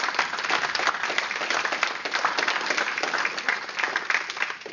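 Audience applauding: many people clapping at once, a dense, steady patter of hand claps.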